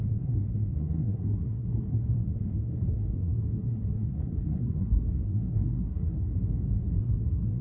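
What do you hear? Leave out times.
Jet airliner cabin noise while the plane rolls on the ground: a steady low rumble of the engines and wheels, heard from a window seat over the wing.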